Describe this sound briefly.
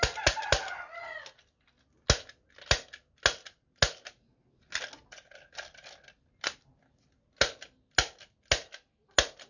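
Plastic toy gun's trigger and mechanism clicking sharply, singly and in quick runs.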